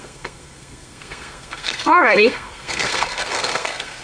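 A short spoken "uh", then about a second of paper rustling as the notebook pages are lifted and moved.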